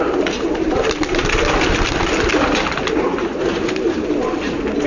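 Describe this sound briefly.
A flock of Mookee pigeons cooing together, a steady overlapping burble.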